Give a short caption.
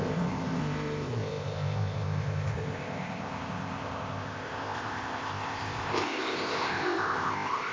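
Several sports cars accelerate hard past one after another, their engines revving up through the gears with rising pitch that drops back at each shift.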